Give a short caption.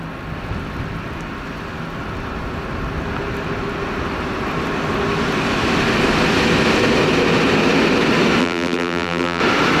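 Two Ludmilla-class diesel locomotives, a BR 232 and a BR 132, pass with a long train of tank wagons.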